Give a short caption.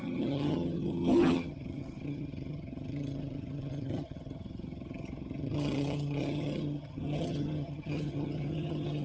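Off-road dirt bike engine running under load, its revs rising and falling repeatedly with the throttle.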